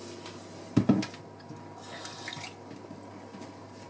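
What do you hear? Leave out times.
Bowl of sugar icing with a metal spoon in it set down on a glass-ceramic hob.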